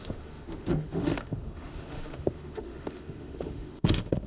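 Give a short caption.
Climber's hands, rope and climbing gear knocking and scraping against oak bark and branches close to a helmet camera.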